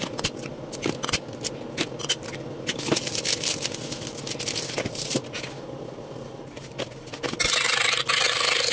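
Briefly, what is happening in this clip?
A fork beating raw eggs in a bowl.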